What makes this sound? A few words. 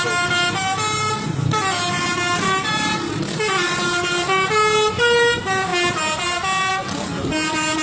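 bus horn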